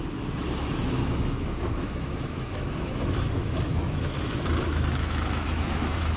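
Truck's diesel engine running at low speed, heard from inside the cab, as the truck creeps up to a stop at a toll booth; its low hum grows stronger about halfway through.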